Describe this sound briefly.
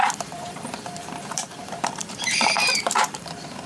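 Sharp clicks and taps of hand tools on an amplifier circuit board during desoldering.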